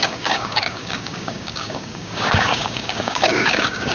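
Dog crunching and chewing pieces of Apple Jacks cereal: a run of crisp crunches, with one louder crunch about two and a half seconds in.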